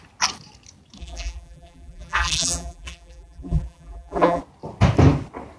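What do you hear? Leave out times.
Homemade glue-and-borax slime squelching and popping as it is squeezed and pulled apart by hand: a handful of separate wet squishes at irregular moments.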